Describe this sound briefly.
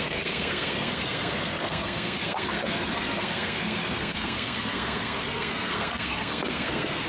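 A clear, shallow river flowing, a steady rush of running water.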